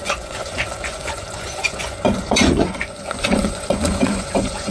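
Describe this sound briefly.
A spatula stirring and scraping curry in a clay pot, with frequent clacks against the pot and knocks as potato chunks and chicken pieces go in, over a gentle sizzle of the simmering onion masala. A faint steady hum runs underneath.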